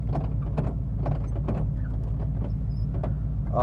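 Windshield wipers of a 1970 Plymouth Cuda sweeping across the glass, with faint regular strokes about twice a second. Underneath is the steady low hum of the car's 383 V8 engine running.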